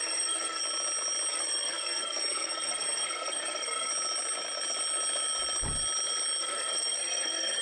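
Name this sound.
alarm clock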